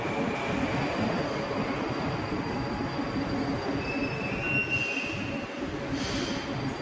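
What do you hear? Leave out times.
Moscow Metro train running at the platform, a steady loud rumble of wheels and motors echoing in the underground station.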